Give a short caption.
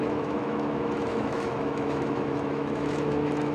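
Saab 9000's engine heard from inside the cabin while it is driven hard on a race track.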